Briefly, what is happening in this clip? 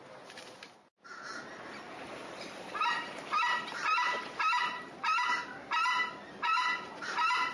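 Crested screamer calling.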